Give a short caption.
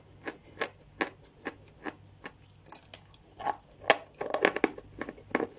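Lumps of edible chalk being bitten and chewed close to the microphone.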